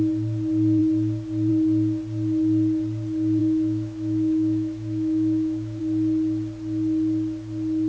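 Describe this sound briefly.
Venus-tuned Tibetan bell ringing on in a long sustained tone, a low hum under a higher note.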